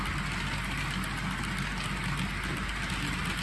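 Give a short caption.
OO gauge model train running: the locomotive's electric motor hums steadily while the TEA tank wagons' metal wheels roll along the track.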